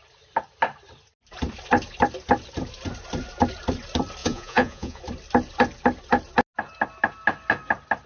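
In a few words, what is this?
knife chopping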